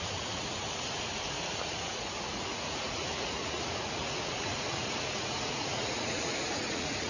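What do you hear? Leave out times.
Waterfall: river water rushing steadily over a wide cascade of rock ledges, an even unbroken rush.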